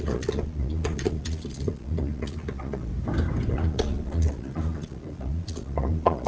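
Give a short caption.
Pigeons pecking seed from a bowl: rapid clusters of small beak taps and clicks, coming in bursts with short lulls between.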